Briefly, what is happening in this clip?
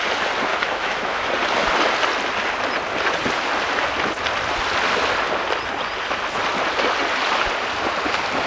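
Lake water splashing from swimmers doing front crawl in the shallows.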